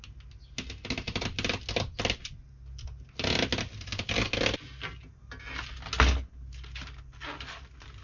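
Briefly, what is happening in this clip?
Rattan cane webbing being handled and cut into pieces: irregular crackling and scraping of the stiff woven cane.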